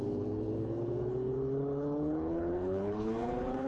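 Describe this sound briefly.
Kawasaki Ninja H2's supercharged inline-four pulling hard from a stop.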